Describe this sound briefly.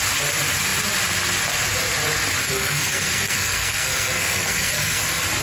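Sliced onions frying in hot oil in a kadai, sizzling steadily.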